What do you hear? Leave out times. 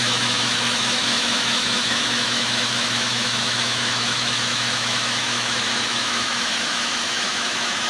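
AT500H box-to-box seed treater and its auger running.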